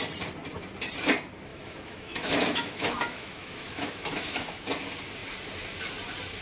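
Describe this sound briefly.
Slotted metal spatula scraping and stirring shredded cabbage and potatoes around a metal kadai, in irregular strokes.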